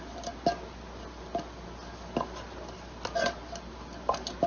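Silicone spatula scraping thick media crema out of a tin can: faint, scattered light scrapes and ticks, about half a dozen.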